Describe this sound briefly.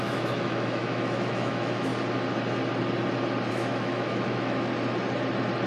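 A steady low mechanical hum with a hiss over it, unchanging throughout, heard indoors behind glass.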